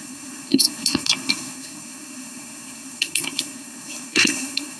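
Short, sharp clicks of a computer mouse and keyboard, in small clusters a second or two apart, the loudest pair about four seconds in. A faint steady hum runs underneath.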